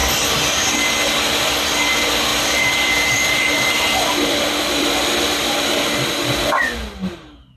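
Shop vac running steadily, its hose held in an opening of the engine's cooling passages to suck out old coolant and sludge. About six and a half seconds in it is switched off with a click and whines down, and a thump follows at the end.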